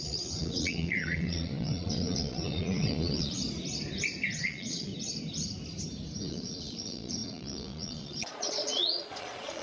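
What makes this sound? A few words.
birds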